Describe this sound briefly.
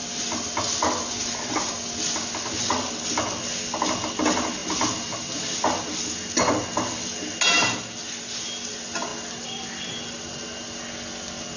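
Sliced onions sizzling in hot oil in a steel pan, stirred with a metal spoon that scrapes and clinks against the pan.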